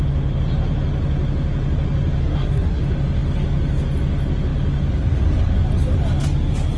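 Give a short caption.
City bus heard from inside the passenger cabin: a steady low engine hum and road rumble.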